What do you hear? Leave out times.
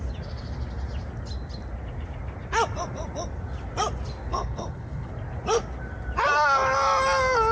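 Dogs barking.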